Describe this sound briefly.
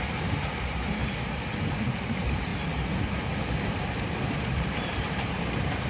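King-tide floodwater churning and splashing across a street as cars drive through it.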